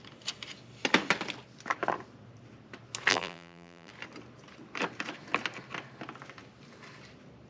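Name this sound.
motorcycle chain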